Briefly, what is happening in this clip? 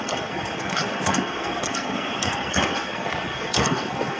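Computer keyboard being typed on.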